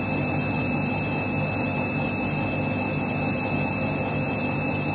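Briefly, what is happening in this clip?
Front-loading washing machine running steadily, a motor hum with a high whine over it.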